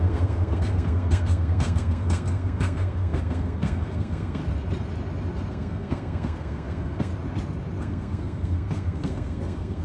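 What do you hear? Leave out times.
Diesel locomotive hauling an oil tank-wagon train into a station.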